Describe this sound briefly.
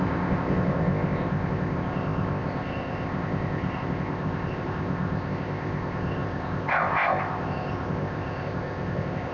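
Steady low drone of heavy port machinery running.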